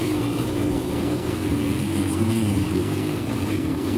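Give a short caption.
Motorcycle engines running and revving, their pitch rising and falling with the throttle.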